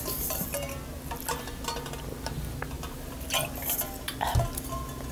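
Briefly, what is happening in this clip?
A stainless-steel water bottle being handled and drunk from: scattered small clicks and light clinks.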